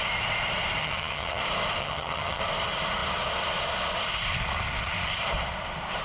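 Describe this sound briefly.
Wind rushing over a helmet-mounted camera's microphone during a descent under an open parachute canopy.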